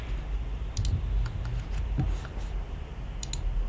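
A few faint, sharp clicks of a computer mouse, roughly a second apart, over a low steady hum.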